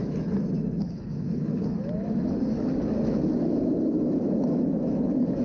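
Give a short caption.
Roaring wind on the microphone mixed with the rumble of a Bolliger & Mabillard steel roller coaster train running at speed along its track, heard from the front row.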